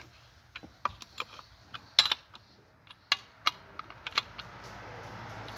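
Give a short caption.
Saw chain on a Stihl MS 500i being pulled by hand around the guide bar: irregular metallic clicks and rattles of the chain links.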